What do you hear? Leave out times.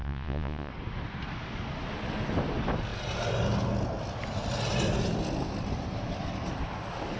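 Steady outdoor roar of passing road traffic and wind on the microphone.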